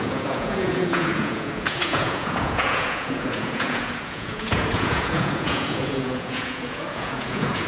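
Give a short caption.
Indistinct chatter of several students' voices, broken by a few irregular thumps of volleyballs hitting the gym floor.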